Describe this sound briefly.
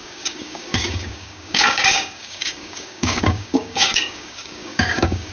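Split kindling sticks clattering and knocking against one another and the wood stove's metal firebox as they are laid in by hand: a string of irregular wooden knocks and rattles.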